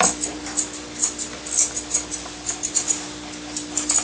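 Grooming scissors snipping the fluffy fur around a dog's paw: a quick run of short, crisp snips, about three a second.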